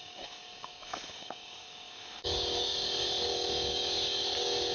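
A few small clicks and taps of fingers handling a small plastic bait container, the sharpest about one and a half seconds in. About halfway through the sound jumps suddenly to a steady buzzing hum with several fixed tones.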